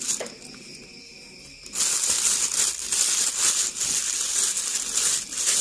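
Clear plastic cellophane wrapping crinkling as hands pull it open around a new carburetor: a short crinkle at the start, a quieter pause, then steady, uneven crinkling from about one and a half seconds in.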